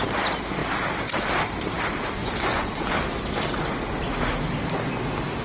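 Footsteps walking at a steady pace on cobblestones, with one sharp click, the loudest sound, about a second in.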